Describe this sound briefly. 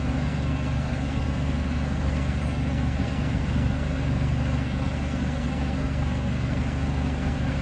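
An engine idling steadily: a low, even hum with no change in speed.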